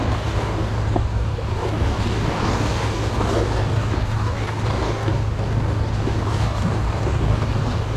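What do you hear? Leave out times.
Sea water washing and splashing, swelling up a couple of times, over a steady low hum.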